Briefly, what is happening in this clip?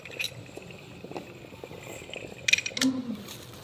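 Glass dab rig bubbling softly as a hit is drawn through its water, with a faint steady whistle of air through the rig.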